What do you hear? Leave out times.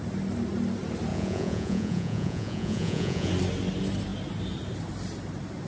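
CNC laser cutting machine running as it cuts a pattern in steel sheet: a steady low mechanical drone with a few sharp clicks.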